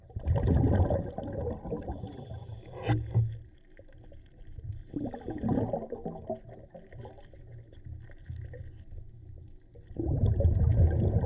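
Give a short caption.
Scuba diver breathing underwater through a regulator: a short hiss on each inhale.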